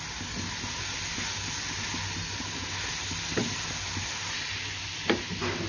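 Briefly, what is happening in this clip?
Grated cauliflower sizzling in a frying pan as a spatula stirs it, with a few sharp knocks of the spatula against the pan.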